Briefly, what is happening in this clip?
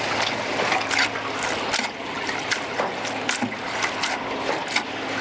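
Wind and water noise aboard a small aluminium boat, with a low steady hum and a few short knocks scattered through.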